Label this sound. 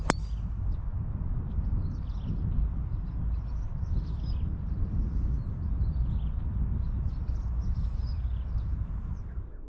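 outdoor ambience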